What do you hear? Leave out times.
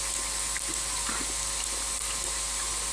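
Night insect chorus: a steady high hiss with scattered faint clicks throughout.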